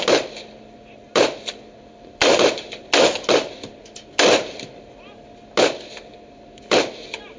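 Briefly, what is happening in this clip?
Rifle fire.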